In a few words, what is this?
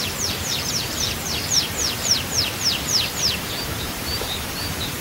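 bird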